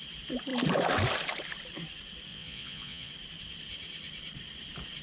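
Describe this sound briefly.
A steady high-pitched chorus of night insects.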